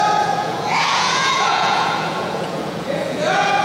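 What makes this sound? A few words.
voices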